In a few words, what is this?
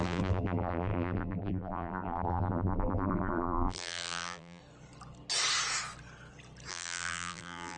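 swimmer splash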